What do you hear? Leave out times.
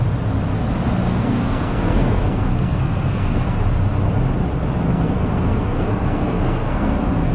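Venetian water bus (vaporetto) underway: a steady low engine rumble with a rushing hiss over it.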